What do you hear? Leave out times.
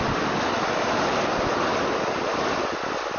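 Sea surf breaking and washing against the foot of a rocky sea cliff: a loud, continuous rush that swells and eases, with wind buffeting the microphone.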